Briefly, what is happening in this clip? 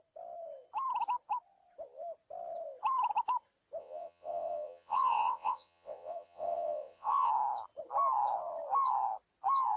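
Zebra dove (perkutut) cooing.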